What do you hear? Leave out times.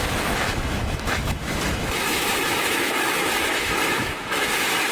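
Steady rushing wind noise on the microphone, with scattered crunching as coarse, freshly dried salt is scooped by hand from a heap on a tarp.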